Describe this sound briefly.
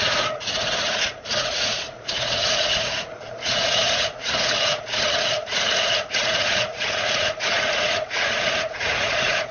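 A turning tool cutting into a large wooden blank spinning on a wood lathe.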